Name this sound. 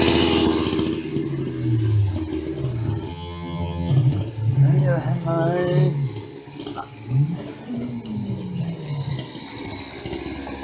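RC car engine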